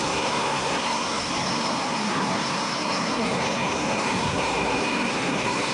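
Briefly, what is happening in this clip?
F/A-18E Super Hornet jet engines running at high power on a carrier catapult: a loud rushing noise with high whining tones that slide up and down in pitch.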